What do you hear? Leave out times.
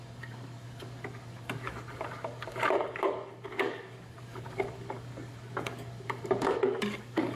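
Irregular clusters of knocks, clicks and rattles from a metal-cased engine control module and its bracket being handled and fitted against the plastic airbox, with a steady low hum underneath.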